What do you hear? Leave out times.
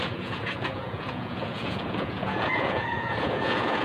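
Birds calling in the background while latex balloons squeak and rub as they are pressed together by hand.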